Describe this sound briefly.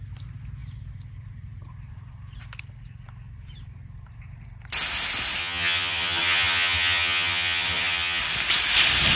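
Masala-coated fish steaks sizzling in hot oil on a tawa.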